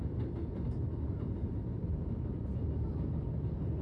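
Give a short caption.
New York City Subway 1 train heard from inside the car as it runs on elevated track: a steady rumble of wheels on rail with occasional faint clicks.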